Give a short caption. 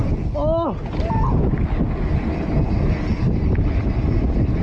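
Loud, steady wind buffeting the microphone, with faint shouts and voices.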